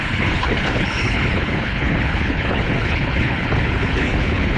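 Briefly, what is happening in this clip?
Steady wind noise buffeting the microphone of a camera carried on a road bicycle riding at speed.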